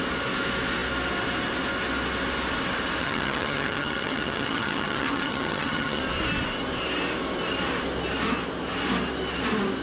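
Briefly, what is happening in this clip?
Motor-driven belt running steadily under a LEGO plane, a mechanical rumble with a thin whine.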